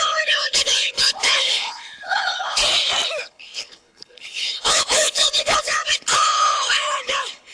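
Children's high-pitched voices yelling and squealing in short wavering cries, with a brief lull about three and a half seconds in.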